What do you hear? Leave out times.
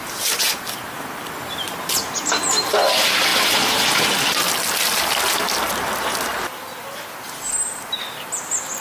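Cooking sounds at a steaming stainless steel stockpot: scattered light clicks and knocks.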